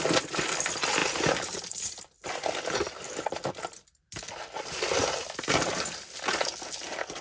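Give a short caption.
Loose costume jewelry (metal chains, earrings and rings) clinking and jingling as it is rummaged and pulled apart by hand, with two brief breaks.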